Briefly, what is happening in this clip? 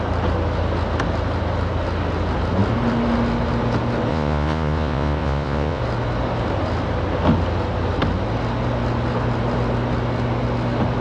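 Car being driven on the road: steady tyre and road noise under a low engine drone.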